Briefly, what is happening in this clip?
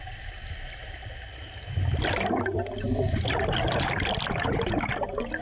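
Scuba regulator breathing heard underwater.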